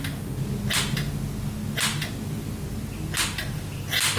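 Scissors snipping through a fringe of hair, five short sharp snips about a second apart.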